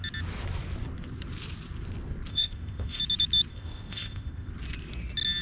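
Handheld metal-detecting pinpointer beeping in quick runs of same-pitched high beeps as it is probed through loose dirt in a hole. The beeps signal metal near its tip. Between the runs there is scraping and rustling of soil being moved by hand.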